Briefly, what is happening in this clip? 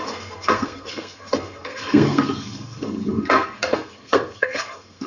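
A spatula stirring and scraping soaked rice and tomato masala around a pressure cooker, knocking against the pot's sides.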